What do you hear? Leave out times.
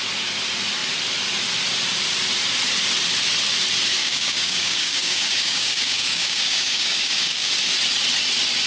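HO-scale model double-deck trains running on the layout track: a steady rushing hiss of wheels and motors.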